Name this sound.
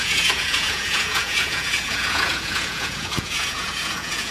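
toy train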